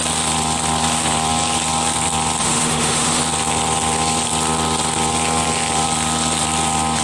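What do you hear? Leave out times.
Petrol brush cutter with a nylon trimmer line running at steady high speed while cutting grass, its engine holding an even pitch over a constant high hiss of the spinning line.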